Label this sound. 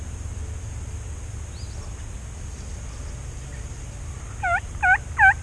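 turkey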